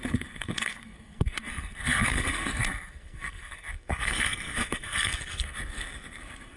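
Skis sliding and carving on groomed snow: an uneven rushing hiss that swells with each turn, with wind on the camera microphone and several sharp knocks.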